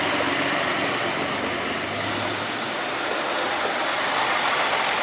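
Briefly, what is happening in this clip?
LHB VT 2E diesel railcar passing close by with its engine running.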